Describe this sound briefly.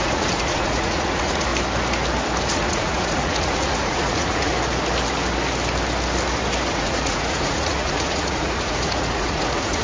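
Heavy downpour falling steadily: an even, unbroken wash of raindrops, with no thunder in this stretch.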